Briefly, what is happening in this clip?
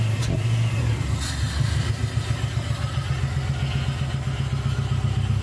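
Subaru EJ20 turbocharged flat-four engine idling steadily with its intake and intercooler piping off, the turbos drawing open air, shaking only a little.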